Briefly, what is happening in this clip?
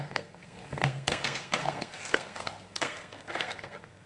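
Small plastic bead-sorting trays being handled and fitted together, with a scattered series of light plastic clicks and taps.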